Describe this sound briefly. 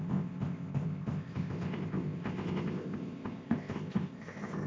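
Two-stroke Vespa scooter engine with a Japanese carburettor and a carbon Yamaha RX-Z reed valve, revving up and down repeatedly as it is ridden away and back on a test ride of the reed-valve setup. The engine was set up to cure weak pulling that felt like a sticking reed.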